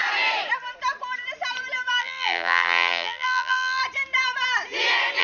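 A group of women protesters chant slogans in call-and-response. One woman shouts each line, and the crowd shouts back in unison, back and forth every second or two.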